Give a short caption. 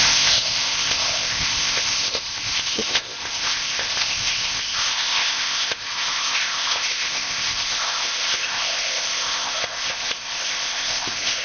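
Fish frying in hot oil in a pan, a loud steady sizzle.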